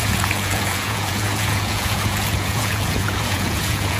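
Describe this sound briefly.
Small boat's motor running under way, with a steady drone.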